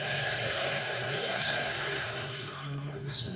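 Hot kahwa being poured from a steel pan through a steel mesh tea strainer into a glass cup: a steady splashing hiss that fades about two and a half seconds in, over a constant low hum.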